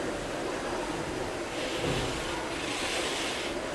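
Gimson steam beam engines running together: a steady mechanical clatter over a low rumble, with a rush of hiss that swells about one and a half seconds in and fades near the end.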